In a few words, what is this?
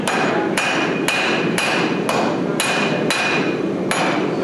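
hammer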